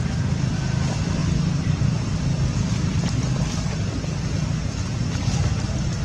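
Steady low engine hum with a constant background hiss.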